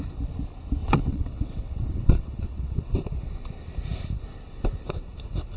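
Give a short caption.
Handling noise from a handheld camera being moved about.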